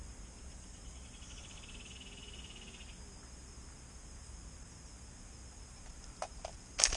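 Pond-side outdoor ambience: a steady high insect hum over a low rumble, with a small animal's rapid pulsed trill starting about a second in and lasting about two seconds. A few sharp clicks and a louder knock come near the end.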